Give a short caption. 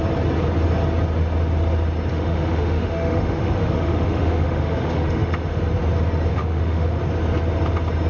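Cessna 208B Grand Caravan's single PT6A turboprop engine and propeller, heard from inside the cabin while the aircraft taxis.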